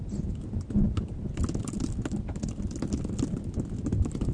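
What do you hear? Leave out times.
Typing on a compact low-profile keyboard.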